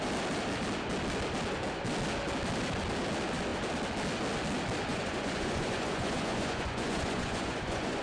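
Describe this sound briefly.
Aerial fireworks bursting overhead.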